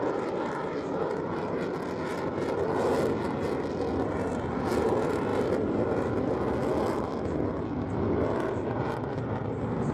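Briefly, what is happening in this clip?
An F-35A fighter's Pratt & Whitney F135 afterburning turbofan running at high power in flight.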